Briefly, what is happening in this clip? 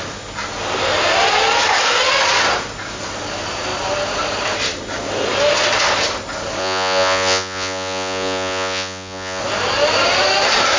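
Drawing tool scratching and rubbing across paper in repeated strokes, some strokes giving a short squeak that rises and falls in pitch.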